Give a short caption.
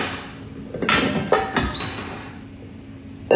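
Kitchenware clattering as it is handled.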